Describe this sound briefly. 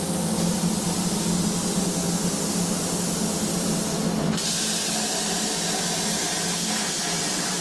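CNC plasma cutter cutting 2 mm steel plate: a loud, steady hiss of the arc and air jet over a low hum.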